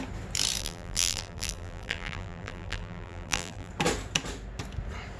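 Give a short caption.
Hand ratchet wrench clicking in short, irregular runs while loosening the bolts of a dirt bike's front brake caliper.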